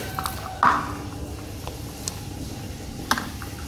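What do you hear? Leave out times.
Handling clicks and taps of a plastic cup and a pen-type TDS meter.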